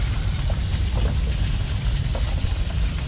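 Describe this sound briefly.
Kitchen knife slicing a green bell pepper on a wooden cutting board, a few light irregular taps of the blade on the board, over a steady hiss.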